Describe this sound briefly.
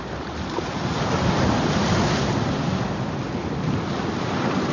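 Sea waves breaking and splashing over shoreline rocks.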